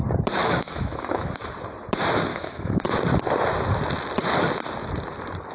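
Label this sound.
fireworks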